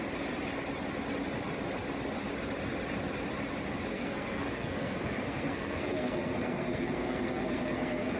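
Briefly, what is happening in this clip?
An engine running steadily.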